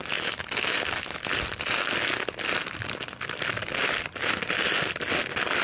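Thin clear plastic bag crinkling and crackling irregularly as a foam squishy is squeezed and pressed through it by hand.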